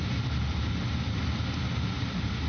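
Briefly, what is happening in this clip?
Steady low rumble of a Class 350 electric multiple unit running along the line, heard from inside the driver's cab.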